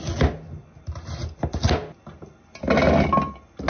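A kitchen knife chops carrots on a plastic cutting board, with several separate sharp strikes. Near the end a short rough whirring follows as the carrot is minced in a small hand-operated food chopper.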